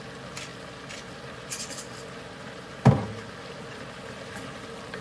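Hand pepper grinder being twisted, giving a few faint gritty clicks in the first two seconds, then one sharp knock about three seconds in, hard wood or metal against the cast-iron skillet or stovetop.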